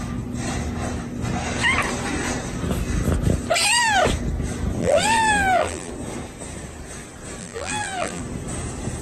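Snow Lynx Bengal cat meowing three times, each meow rising then falling in pitch, the first the loudest, after a short faint chirp about one and a half seconds in.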